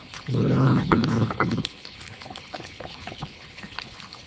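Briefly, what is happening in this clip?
A cat eating wet food from a dish, heard close.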